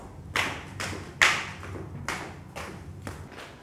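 Footsteps on a hard tiled floor and steps: six or so sharp, irregular steps about half a second apart, the loudest about one and a half seconds in.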